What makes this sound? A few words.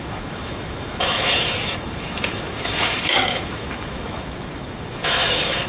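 marker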